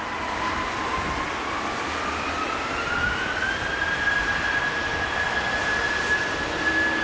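Jet airliner engines: a steady roar of jet noise with a thin whine that rises in pitch over about four seconds and then holds steady.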